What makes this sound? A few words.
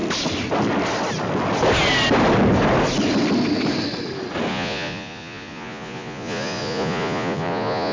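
machine gun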